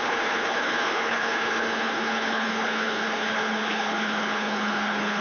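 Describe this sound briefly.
IBM System x3250 server's cooling fans running fast at power-on during the BIOS self-test: a loud rushing whine whose tones slowly fall in pitch while the noise gradually gets quieter as the fans spin down.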